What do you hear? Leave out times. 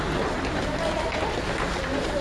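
A group of people jogging in sneakers on a hard indoor floor: many short footfalls at an irregular pace, with indistinct voices talking underneath.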